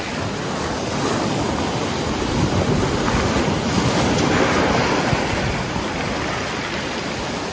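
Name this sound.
sea waves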